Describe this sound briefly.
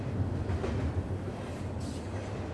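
A train running along its track.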